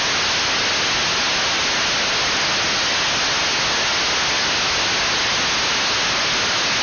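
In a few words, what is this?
rocket engine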